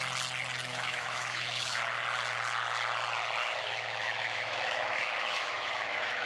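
Supermarine Seafire XVII's Rolls-Royce Griffon V12 engine and propeller running steadily as the fighter flies low past. The sound cuts in suddenly at the start.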